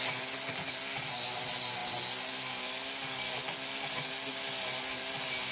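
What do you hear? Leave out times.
Electric angle grinder running, grinding the steel hitch mount clean for welding.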